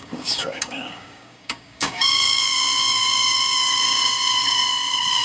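IBM Model C typewriter's electric motor running with a loud, steady high-pitched squeal that starts suddenly about one and a half seconds in, just after a couple of clicks. The owner blames the dry motor, which he says needs flushing out.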